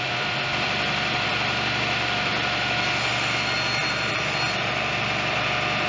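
Table saw running steadily with its blade spinning free; about three seconds in, the blade cuts across a wood panel for under two seconds, adding a bright hiss. Near the end the motor's hum starts falling in pitch as the saw winds down.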